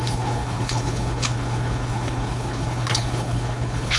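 A steady low hum runs under a few faint, brief clicks from hands pressing whole cloves into a peeled onion.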